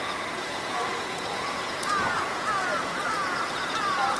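A bird calling a quick run of short downward-sliding notes, starting about two seconds in.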